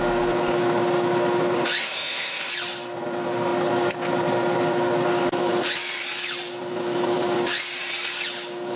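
DeWalt sliding miter saw running with a steady whine, its blade cutting down into 3/4-inch plywood three times, about a second each, to make slot cuts in the edge of a plate.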